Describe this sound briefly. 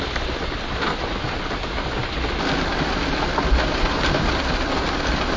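Heavy rain falling steadily.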